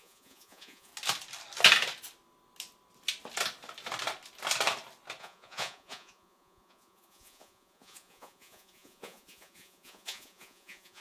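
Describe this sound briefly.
A plastic telephone handset is fumbled on a granite countertop and set back on its base, in a string of sharp clacks and knocks.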